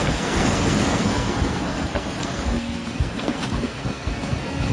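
Strong wind buffeting the microphone over rough lake waves breaking and splashing against a wooden pier.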